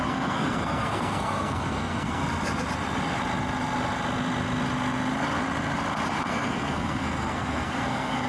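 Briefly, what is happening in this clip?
KTM 790 Adventure R's parallel-twin engine running steadily under way, over a haze of wind and road noise.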